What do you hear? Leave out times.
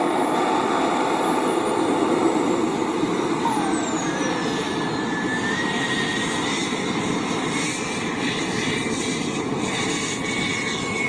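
Electric ducted fan model of a UPS freighter jet on its takeoff run and climb-out: a loud, steady rushing whine of the fans.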